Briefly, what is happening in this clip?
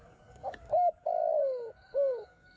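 Spotted dove cooing: a short phrase of a few coos.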